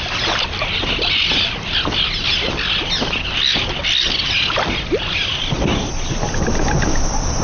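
A flock of birds calling in a dense, irregular high chatter of short calls, thinning out about five seconds in. After that a steady high whine sets in, with a few low thumps near the end.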